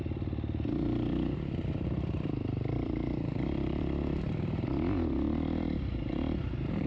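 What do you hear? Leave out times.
Off-road dirt bike engine running steadily loud on a trail ride, its revs rising and falling with the throttle, with short knocks and rattles mixed in.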